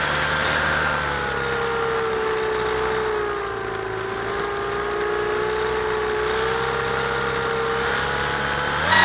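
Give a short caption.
Model glider's pylon-mounted motor and propeller running, heard from on board.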